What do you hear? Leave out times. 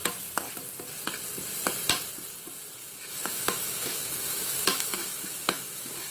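Garlic and chili sizzling in hot oil in a pan, a steady hiss, while a utensil stirs them with many sharp, irregular clicks against the pan.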